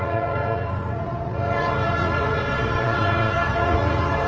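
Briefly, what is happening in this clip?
Diesel freight locomotive horn sounding a steady chord as the train approaches unseen, over a low engine rumble that grows steadily louder.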